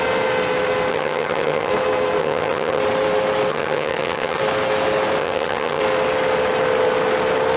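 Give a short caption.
The brushless motors and propellers of a 7-inch FPV freestyle quadcopter in flight, heard from a camera mounted on its frame. They make a steady loud whine with two close pitches that drift apart and come back together.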